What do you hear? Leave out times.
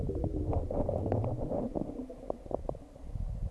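Underwater sound from a submerged camera: a low rumbling wash of water with many sharp clicks and knocks.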